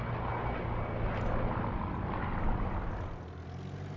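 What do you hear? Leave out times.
Piston engines of several WWII propeller fighters passing together.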